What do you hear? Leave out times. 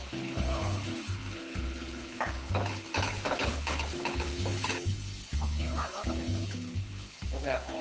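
Glazed vegetables sizzling in butter in a nonstick frying pan, being stirred and tossed.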